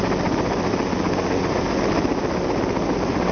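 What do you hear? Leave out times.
Sikorsky S-58T heavy-lift helicopter, its rotor and turbine engines running steadily, heard as an even, unbroken rush.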